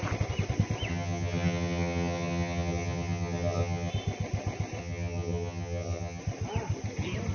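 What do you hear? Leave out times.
An engine running steadily.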